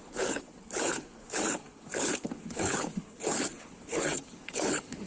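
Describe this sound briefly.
Goat being milked by hand.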